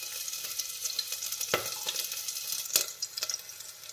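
Chopped garlic sizzling and crackling in hot oil in a pot, with a spoon stirring it and knocking against the pot a couple of times.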